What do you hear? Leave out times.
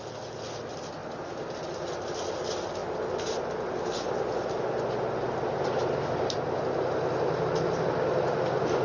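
Passenger-cabin sound of a KiHa 85 series diesel express railcar pulling out of a station.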